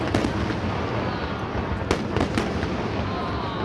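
Aerial fireworks bursting over a continuous crackle and low rumble. Sharp bangs sound at the start and again in a quick cluster about two seconds in.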